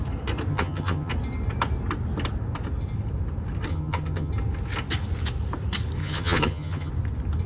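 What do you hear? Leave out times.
Irregular small metallic clicks and clinks of hand tools and fasteners as the fairing bolts of a 2007 Kawasaki ZX10R are worked loose, over a steady low rumble.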